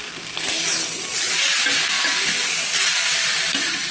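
Ribeye steak sizzling in a hot cast-iron grill pan as it is turned over with metal tongs. The sizzle gets louder about one and a half seconds in, once the unseared side is down on the hot ridges.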